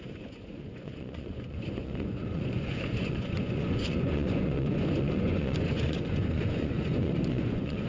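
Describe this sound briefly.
Wind rushing over a helmet-mounted camera's microphone, with skis running over slushy snow, growing steadily louder as the skier picks up speed.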